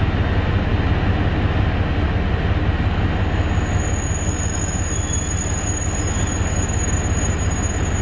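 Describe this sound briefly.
Ibara Railway diesel railcar heard from inside the car: a steady rumble of engine and wheels on rail.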